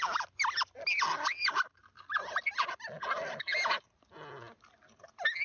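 Marmots squealing as they tussle: a rapid series of short, high-pitched squeals with sharp rises and falls in pitch, easing off for about a second near the end before a last burst of squeals.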